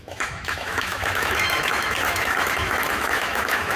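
Crowd applauding: a few scattered claps that swell within about a second into steady clapping.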